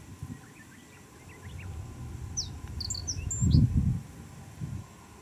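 Male Japanese reed bunting singing one short phrase of sharp, high notes about halfway through, with a low rumble underneath near its end.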